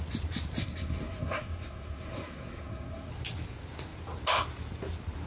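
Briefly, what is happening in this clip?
Felt-tip marker scribbling on paper in rapid short strokes, faint.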